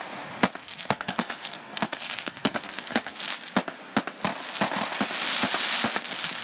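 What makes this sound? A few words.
crackling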